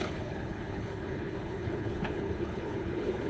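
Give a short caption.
Three sharp metal knocks.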